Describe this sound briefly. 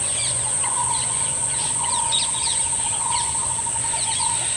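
Birds calling over a lake.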